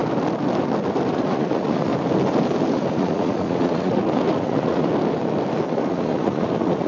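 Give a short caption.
Hong Kong double-decker electric tram running along its street tracks, heard from the upper deck as a steady, even noise of the moving tram mixed with wind rushing over the microphone.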